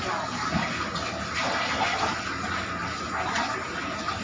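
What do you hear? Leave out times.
Water running from a tap in a small tiled bathroom, a steady splashing rush.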